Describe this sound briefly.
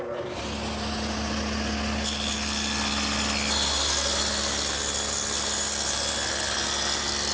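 Table saw with a dado head cutter switching on and running with a steady hum.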